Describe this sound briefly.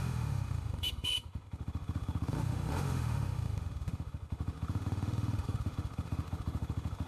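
Honda XR400R's single-cylinder four-stroke engine idling steadily.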